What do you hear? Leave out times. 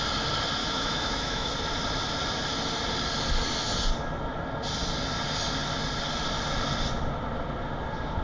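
Siphon-feed paint spray gun hissing steadily as compressed air atomises the paint.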